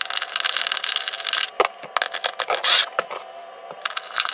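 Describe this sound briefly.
Plastic scraping and clicking as an LED puck light is twisted into its mounting base, with rustling handling noise.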